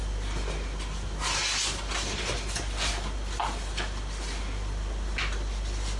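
Pages of a paper colouring book turned by hand: a soft paper rustle a little under one and a half seconds in, then two short, sharp paper flicks later on, over a low steady hum.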